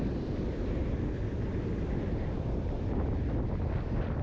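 Steady wind noise on the microphone, with surf breaking on the shore underneath.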